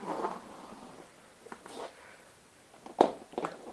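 Hard plastic Schleich horse figurines being handled and knocked on a wooden floor: a soft rustle, then a few sharp clacks near the end.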